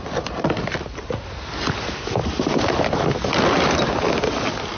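Gear being handled inside a tent: irregular rustling, crinkling and sharp clicks, strongest around the middle. A steadier hiss takes over near the end.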